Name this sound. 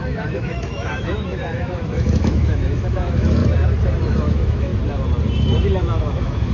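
speech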